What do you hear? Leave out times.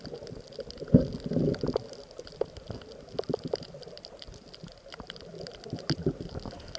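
Underwater reef ambience picked up by the camera: a constant crackle of tiny clicks, typical of snapping shrimp.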